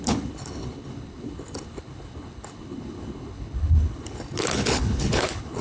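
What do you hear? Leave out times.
A plastic instant-noodle packet crinkling and tearing open, and dry noodles being broken up and crumbled into an aluminium mess tin, in several bouts of crackling.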